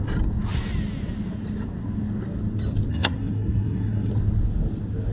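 Boat motor running steadily with a low, even hum, with a few sharp clicks over it, the clearest about three seconds in.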